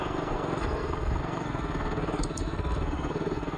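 KTM RC sport bike's single-cylinder engine running at low revs with a fast, steady pulse as it rides over a rocky dirt track, with low bumps from the rough ground and a couple of light clicks about two and a half seconds in.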